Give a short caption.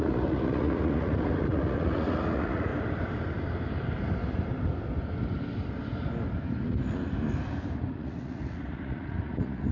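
Helicopter flying over with a steady rotor and engine drone.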